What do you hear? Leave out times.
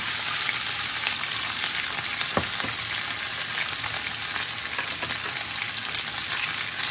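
Shrimp pieces sizzling in hot oil in a nonstick frying pan as they are stir-fried, a steady frying hiss with a few brief taps of the utensils.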